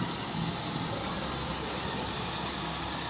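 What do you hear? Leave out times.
00 gauge model train running on the layout: a high, thin motor whine that slowly rises in pitch, over a steady hiss.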